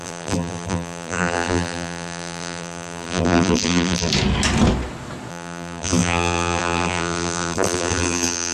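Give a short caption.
Tormach SL20 CNC slant-bed lathe starting up and facing a 304 stainless steel bar, with flood coolant spraying on the work. A few clicks and knocks come first.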